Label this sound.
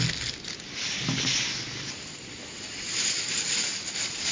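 plastic bag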